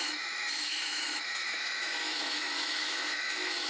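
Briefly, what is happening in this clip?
Wood-lathe gouge cutting the thin stem of a spinning wooden goblet and peeling off shavings. The cut runs on, broken by many brief gaps as the tool comes off the wood.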